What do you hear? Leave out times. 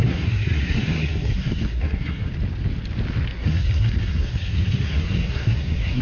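Loud, steady wind rumble on the microphone of a camera riding on a mountain bike on a dirt trail. Tyre noise runs beneath it, with scattered light rattles and knocks from the bike going over rough ground.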